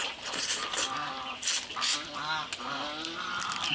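A person eating noisily, slurping and smacking food, with short nasal, pitched hums between mouthfuls.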